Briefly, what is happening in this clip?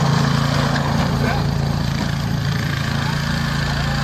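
Walk-behind snow blower's small engine running steadily.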